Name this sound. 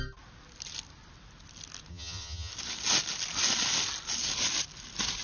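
plastic bag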